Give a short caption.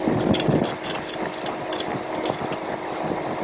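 Irregular metallic clinks and clicks of hand tools on the brass exhaust-manifold nuts of a two-cylinder snowmobile engine as the manifold is fastened down, over a faint steady hum.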